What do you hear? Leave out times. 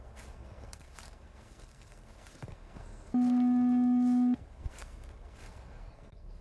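Footsteps crunching over dry ground and leaf litter while walking, over a steady low rumble of distant road traffic.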